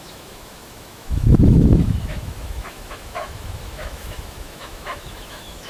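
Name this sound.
bird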